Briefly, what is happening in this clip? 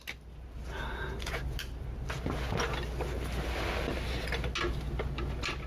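Steel hand tools clinking and knocking as a breaker bar and socket are handled and fitted onto a brake caliper bracket bolt.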